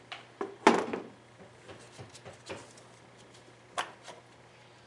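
A few separate clicks and knocks of hands handling a VTEC solenoid and working its plastic wiring connector in an engine bay, the loudest a clunk about a second in. A steady low hum runs underneath.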